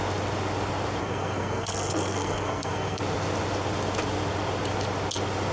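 Handling noise of a Hot Wheels die-cast toy car turned in the fingers: a few light clicks and ticks, a small cluster about one and a half seconds in and more near the end, over a steady low hum.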